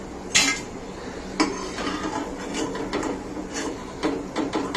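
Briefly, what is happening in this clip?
A stainless steel slotted spoon clinking and scraping against steel cookware as fried onion pakoras are lifted out of the oil. It makes a series of irregular metallic knocks.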